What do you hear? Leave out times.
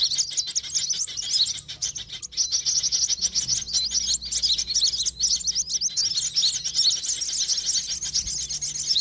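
Sunbird lure call: an almost unbroken stream of rapid, high-pitched chirps and twitters with only brief pauses. It is a recording played to attract sunbirds.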